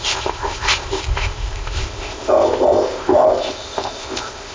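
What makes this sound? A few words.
puppy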